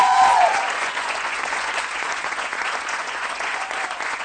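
Audience applauding steadily, loudest in the first second, with a short pitched cheer rising over the clapping at the start.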